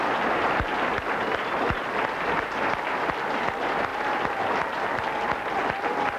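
Audience applauding, a dense crackle of clapping, with a steady held note sounding underneath it.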